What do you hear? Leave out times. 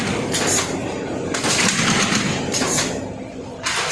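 Automatic carton folder-gluer running, its belts and rollers carrying corrugated cardboard sheets: a hum with uneven rattling that rises and falls in loudness.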